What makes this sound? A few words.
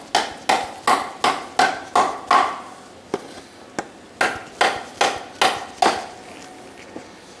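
knife chopping wood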